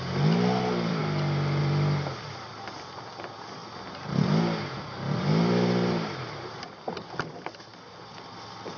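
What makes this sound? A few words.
car engine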